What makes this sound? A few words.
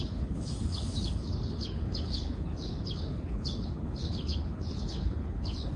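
bird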